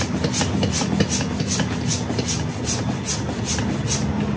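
Hand shock pump being worked to inflate an electric unicycle's air suspension: a steady run of short, airy strokes, about three to four a second.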